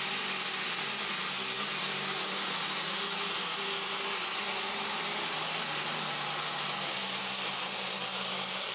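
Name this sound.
tractor engine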